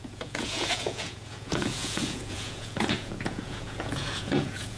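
Cardboard packaging being handled: soft rustling of the box's flaps and insert, with three or four light knocks and taps as they are moved, the loudest about four and a half seconds in.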